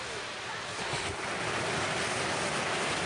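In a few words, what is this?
ocean waves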